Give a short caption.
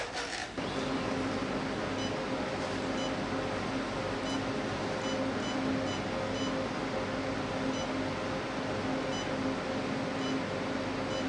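Portable lipo laser slimming machine running with a steady electrical hum, a low tone with one higher overtone, and faint short high beeps at irregular intervals.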